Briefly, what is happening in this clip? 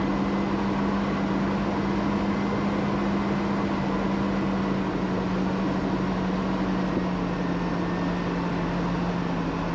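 Isuzu NPS 75/155 truck's four-cylinder turbo-diesel engine droning steadily from inside the cab as it drives, its pitch drifting slowly up and down with the revs.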